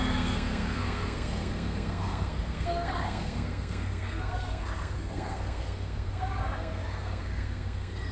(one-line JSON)
{"title": "Shuangxi Station, New Taipei City - Train station hall", "date": "2012-06-29 17:34:00", "latitude": "25.04", "longitude": "121.87", "altitude": "34", "timezone": "Asia/Taipei"}